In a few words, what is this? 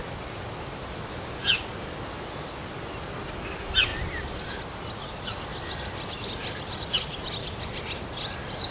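robin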